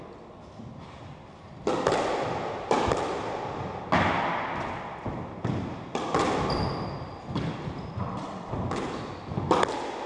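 Squash rally: sharp cracks of the ball off the racket and the front wall, roughly once a second from about one and a half seconds in, each ringing on in the court's echo. Short high-pitched shoe squeaks on the wooden floor come now and then.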